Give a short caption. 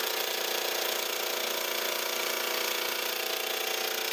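Gear cutter on a lathe-mounted milling spindle cutting teeth into a change gear blank.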